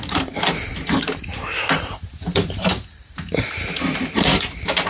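Pinball machine's steel coin door being handled and swung shut: scattered light metal clicks and rattles, then a louder clunk about four and a half seconds in.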